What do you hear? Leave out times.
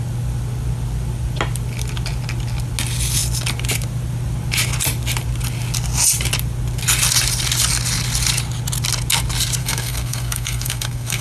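Translucent paper strips rustling and crinkling as they are handled over a foam spreading board, with scattered small clicks and taps.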